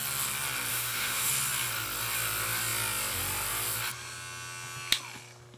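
Small battery-powered rotary tool sanding spray paint off a plastic Rubik's cube piece: a buzzing motor with a harsh grinding hiss. About three and a half seconds in, the grinding stops and the motor runs free, then a click and the motor winds down.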